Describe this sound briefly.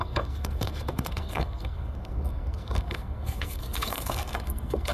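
Scattered metallic clinks and ticks as hands and tools work the mounting bolt on a car alternator's bracket, over a steady low hum.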